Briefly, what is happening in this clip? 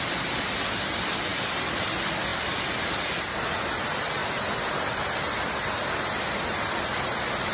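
Waterfall rushing: a steady wash of falling water.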